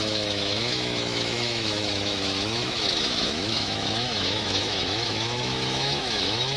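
Homemade engine-driven circular sawmill running and ripping a slab off an old mahogany log. It is a steady mechanical drone whose pitch dips and recovers several times in the middle as the blade bites into the wood.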